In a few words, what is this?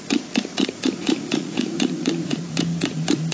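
clicking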